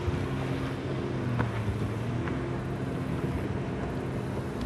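Bow-mounted electric trolling motor humming steadily, with wind on the microphone. The hum shifts in pitch about one and a half seconds in.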